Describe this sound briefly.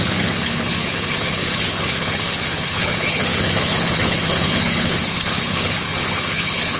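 Vertical band saw running steadily while its blade rips a board into lumber, with a constant motor hum under the cutting noise.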